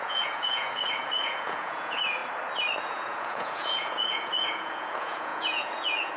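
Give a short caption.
A small songbird chirping over and over in quick runs of two to four short notes, over a steady background hiss.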